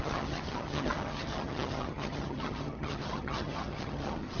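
Wind buffeting the camera's microphone as a steady low rumble, with irregular rubbing and scraping noises from clothing or gear against the camera.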